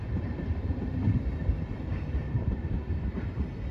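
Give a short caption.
A class 182 (Siemens Taurus) electric locomotive hauling a rake of passenger coaches passes by, wheels rolling and clattering over the rails.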